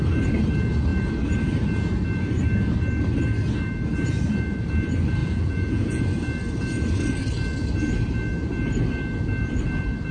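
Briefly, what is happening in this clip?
Double-stack intermodal container cars rolling past: a steady rumble of steel wheels on the rails. A steady high ringing tone sits over the rumble throughout.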